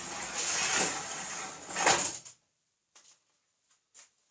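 A rifling cutter scraping through a steel rifle barrel as the rod is pushed through the bore on a hand-worked rifling bench, a rough scrape lasting about two and a half seconds that ends in a louder clack. A few faint clicks follow.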